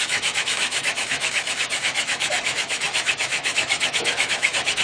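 A Paulownia hand-drill spindle grinding against a Paulownia hearth board as it is twisted under downward pressure, a dry wood-on-wood scraping that pulses evenly about ten times a second. This is the spindle being mated, seating its tip into the gouged socket before the friction-fire attempt.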